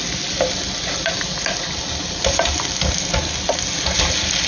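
Raw peeled shrimp sizzling as they go into a pan of hot melted butter, with a steady frying hiss. Several sharp clicks and knocks come through it as a wooden spoon scrapes the shrimp out of a glass bowl and stirs them in.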